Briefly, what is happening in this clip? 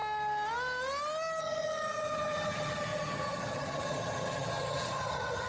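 Fire ladder truck's siren sounding as the truck pulls out.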